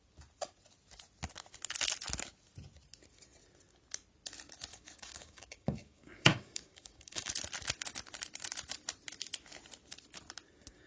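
A trading-card pack's wrapper being crinkled and torn open, in two stretches of crackling with a couple of sharp knocks in between.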